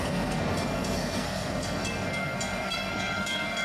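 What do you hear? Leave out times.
Double-stack container well cars rolling past close by: a steady rumble of wheels on rail with repeated clicks as wheels cross rail joints.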